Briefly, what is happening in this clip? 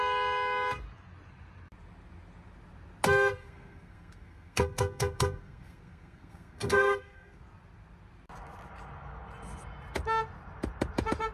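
Car horns of several cars in turn, including a Honda Accord and a Honda Odyssey, each a dual-tone chord sounded by a press on the steering-wheel pad.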